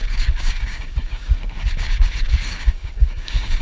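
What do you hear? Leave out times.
Wind buffeting the microphone, over which a Shimano spinning reel is being cranked steadily as line is wound in.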